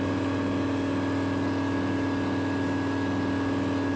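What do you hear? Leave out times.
Flight Design CTSW microlight's Rotax 912 flat-four engine and propeller at full power for take-off and climb-out, heard from inside the cockpit.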